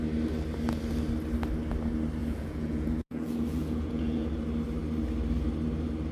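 Steady low machine hum in the room, with a few faint clicks in the first half. The sound cuts out for an instant a little before halfway.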